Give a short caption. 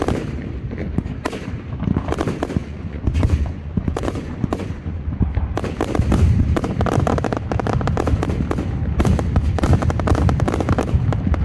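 Professional fireworks display: a dense, continuous barrage of launches and aerial shell bursts.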